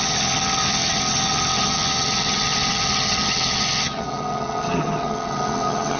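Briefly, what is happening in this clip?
Plasma cutter hissing as it cuts into the steel casing of a fridge compressor.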